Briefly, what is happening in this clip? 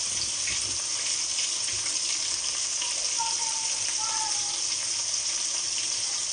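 Milkfish (bangus) frying in oil in a pan: a steady sizzle with a few scattered pops.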